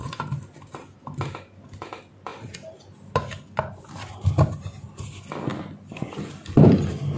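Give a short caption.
Hands and a screwdriver working on the metal soleplate and thermostat contact set of an electric steam iron: scattered clicks, scrapes and light metal knocks.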